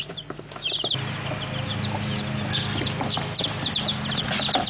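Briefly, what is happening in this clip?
Young chicks peeping.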